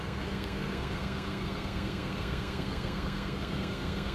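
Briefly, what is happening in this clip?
MaxxAir roof vent fan running on high, a steady rush of air with a motor hum.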